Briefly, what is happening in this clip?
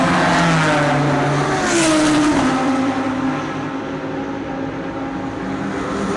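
A stream of GT race cars speeding past one after another, engines at full throttle. Each engine rises in pitch and drops back at every upshift as it pulls through the gears, swelling loud as it passes close and fading as the next one arrives.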